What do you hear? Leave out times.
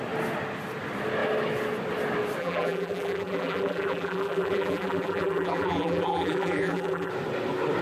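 Aircraft engine drone passing overhead, a steady hum that slowly falls in pitch.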